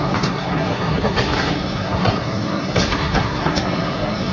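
Bottling machinery running with a steady hum, with irregular light clinks of glass bottles of shark-liver oil knocking together.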